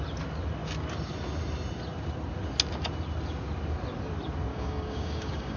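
A steady low rumble, with one sharp click about three seconds in.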